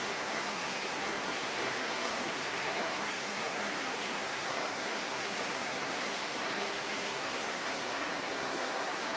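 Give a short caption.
Loud, steady jet engine noise from F/A-18 Super Hornets at launch power on a carrier catapult.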